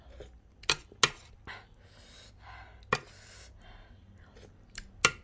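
Metal spoon and fork clinking against a stainless steel plate, six sharp taps spread unevenly, two close together near the end, with soft breathy eating sounds between them.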